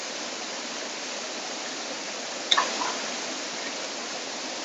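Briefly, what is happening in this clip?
Steady rush of a stream tumbling over rocks.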